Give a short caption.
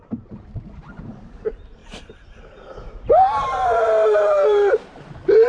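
Men's voices giving loud, drawn-out howls in imitation of an animal call, a mock call for the Ozark Howler.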